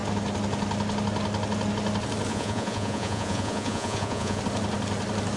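Old belt-driven threshing machine running while threshing sheaves: a steady hum under a dense, rapid clatter from its moving shakers and sieves.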